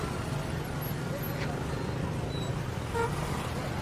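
Steady road-traffic noise heard from a moving two-wheeler or vehicle: a low, even engine hum under a wash of road noise.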